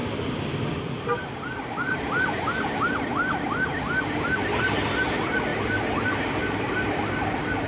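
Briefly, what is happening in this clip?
Steady traffic and crowd noise.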